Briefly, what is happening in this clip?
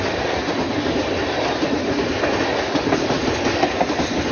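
Empty railroad tank cars of a unit oil train rolling past, steel wheels running on the rail in a steady, unbroken rumble.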